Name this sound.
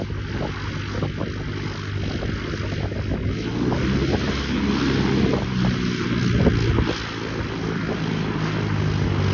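light aircraft engine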